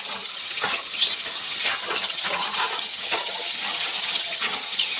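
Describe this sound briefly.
Pieces of chicken thigh frying in oil in a frying pan: a steady sizzle with many small crackles and pops.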